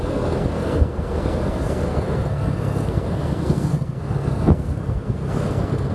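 Honda Vario 125 scooter's single-cylinder engine running steadily at road speed, with two short knocks, the louder about four and a half seconds in.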